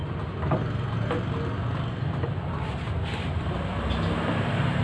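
Steady low rumble of a motor vehicle engine running nearby, growing louder over the second half. Over it, a few light clicks and taps of a licence plate being slid into a plastic plate holder.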